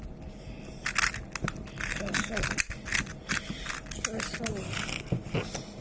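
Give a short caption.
A hollow-tiled plastic 3x3 puzzle cube being twisted by hand: quick, irregular clicks and clacks as its layers turn.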